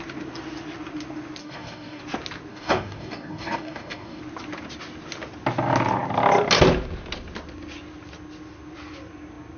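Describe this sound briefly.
Footsteps going down stairs, with irregular knocks and handling thumps from a handheld camera, over a steady low hum.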